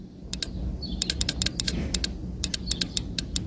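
Automotive relay, the A/C compressor clutch relay of a Ford Explorer, clicking over and over as battery power is tapped on and off its coil terminals, starting about half a second in at several irregular clicks a second. The clicking shows the relay's coil is intact and pulling in the contacts.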